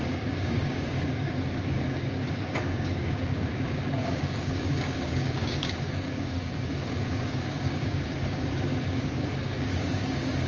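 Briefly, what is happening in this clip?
Steady hum of a kitchen exhaust fan running over a lit gas burner, with a few light knocks from the counter.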